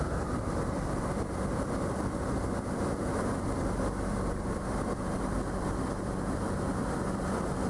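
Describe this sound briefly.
Light aircraft's engine and propeller droning steadily, heard from inside the cabin.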